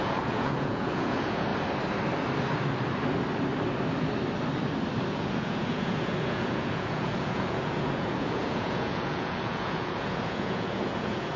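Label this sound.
traffic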